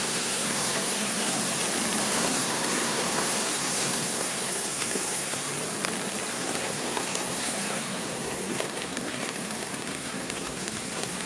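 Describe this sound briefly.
Steady rain falling on a city street, with many small drop ticks.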